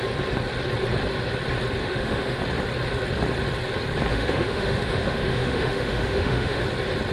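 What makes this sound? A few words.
bicycle ride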